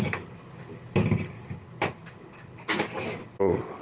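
A series of separate knocks and clunks of metal equipment being handled, about five of them, one every second or so.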